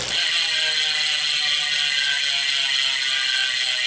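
Prime carbon rear wheel's ratchet hub, fitted with a 36-tooth ratchet, freewheeling as the wheel coasts: a steady, fast buzz of ratchet clicks.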